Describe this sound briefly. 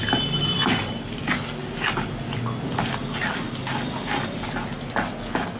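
A spoon stirring thick rice-flour batter in a bowl: wet squelching with irregular clicks and scrapes of the spoon against the bowl.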